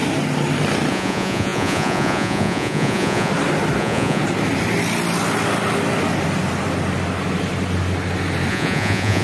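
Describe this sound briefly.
Roadside traffic: jeepneys, cars and motorcycle tricycles running and passing close by.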